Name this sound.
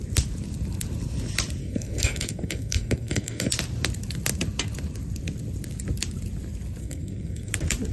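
campfire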